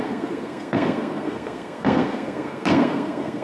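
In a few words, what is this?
fireworks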